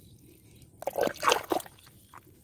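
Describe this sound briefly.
An arm working inside a small mud- and water-filled hole: four short bursts of sloshing and squelching in muddy water.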